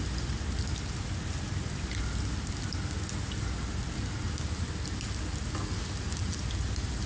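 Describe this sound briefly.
Tilapia fillets shallow-frying skin-side down in smoking-hot oil in a pan.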